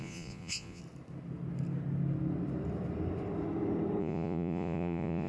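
A few sharp clicks in the first second, then a motor vehicle's engine humming steadily and growing gradually louder as it draws nearer.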